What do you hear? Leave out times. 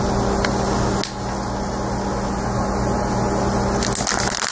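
Clear cellophane packaging on a boxed memo pad crinkling as it is handled and turned over.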